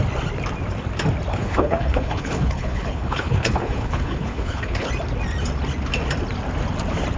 Zürich, Rote Fabrik, Schweiz - Wassersteg
Quietschen des Steges.
Zürich, Switzerland